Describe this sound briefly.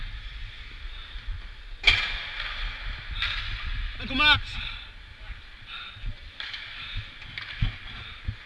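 Ice hockey skates scraping and gliding on rink ice, heard from a helmet-mounted camera over a low rumble.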